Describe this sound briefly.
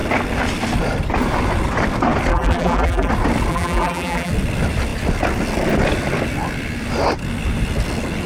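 Mountain bike ridden fast down a dirt forest trail: the tyres rumbling over dirt and roots, with the bike rattling and clicking over the bumps.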